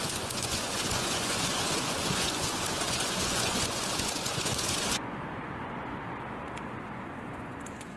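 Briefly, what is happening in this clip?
317 paper bags crinkling and rustling together, each shaken by its own small DC motor, in a dense, even crackle.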